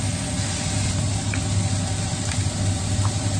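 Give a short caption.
Ground meat sizzling as it fries in a hot frying pan over a gas burner.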